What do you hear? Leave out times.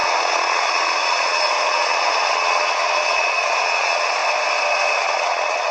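Steady, rough rattling ride noise of a quad bike as picked up by an onboard camera: engine, wind and rattle blended into one harsh hiss.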